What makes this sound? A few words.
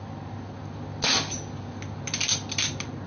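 air pistol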